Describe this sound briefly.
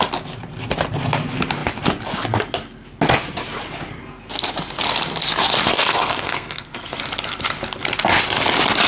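Paper burger wrapper crinkling and rustling and a cardboard burger box being opened and handled, with irregular crackles and sharp clicks.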